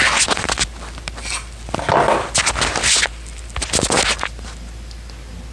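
A 10-inch scimitar knife being drawn out of its foam-lined plastic blade sheath: scraping and clicking handling sounds in three short clusters during the first four and a half seconds.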